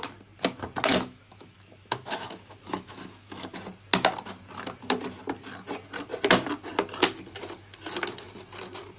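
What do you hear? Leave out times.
Thin clear plastic bottle crinkling and crackling as it is cut apart, with many sharp snips and clicks.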